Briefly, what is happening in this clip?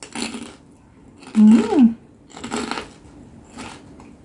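Close-up chewing of crispy fried pork, crispy fish and pork rinds, heard as a handful of separate crunching bursts.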